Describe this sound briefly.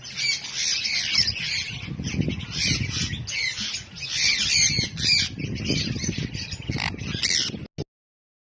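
Sun conures squawking.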